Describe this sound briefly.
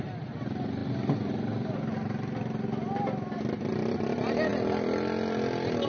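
Crowd of many people talking and calling out over one another, with no single clear voice.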